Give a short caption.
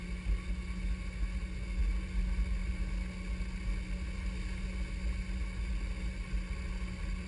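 Motorboat engine running steadily at towing speed, under a constant rush of water spray and wind, with no changes in pitch.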